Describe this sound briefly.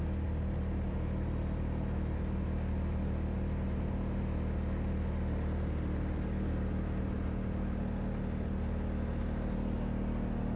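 Mokai motorized kayak's small gas engine running steadily under way through a prototype muffler, holding an even pitch.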